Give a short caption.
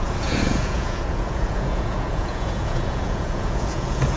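Low, steady rumble of a car.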